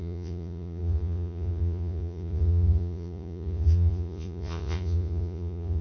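Industrial overdeck (coverstitch) sewing machine's motor humming steadily, with the machine stitching in short spurts of low rumbling. A few sharp clicks about four and a half seconds in.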